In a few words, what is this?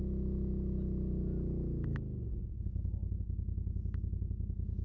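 ATV engine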